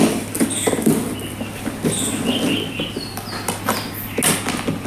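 Hands taping a cardboard box: soft scratching and rustling of tape and cardboard with scattered light clicks, and one sharper snap about four and a half seconds in.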